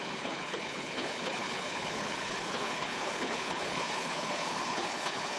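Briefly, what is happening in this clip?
Class 86 electric locomotive 86252 and its passenger coaches passing at speed.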